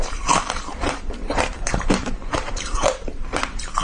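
Close-miked chewing of a mouthful of frozen yellow ice cream, crisp crunches coming about twice a second.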